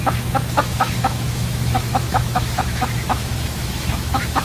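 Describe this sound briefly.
Hens clucking in quick runs of short notes, on and off throughout.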